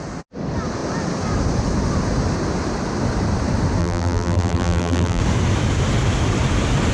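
Waterfall pouring into a rocky pool, a steady rush of falling water, broken by a brief dropout about half a second in and louder from about a second and a half on.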